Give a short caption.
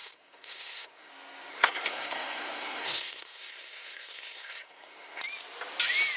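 Handheld angle grinder grinding a steel plant stand.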